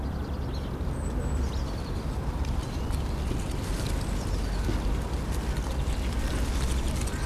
berlin: rütlistraße - the city, the country & me: bush, fence and crows
dry leaves of a bush in the wind, creaking fence, crows
the city, the country & me: march 18, 2013
Berlin, Germany, 18 March, ~14:00